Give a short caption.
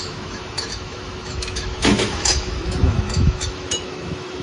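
Stainless steel powder hopper of a ZS-AFS210 powder packaging machine clinking and knocking against its metal mount as it is worked free by hand: scattered light clicks.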